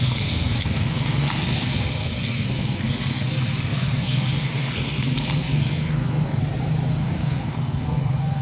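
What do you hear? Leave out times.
A steady, high-pitched insect drone over a low, steady rumble.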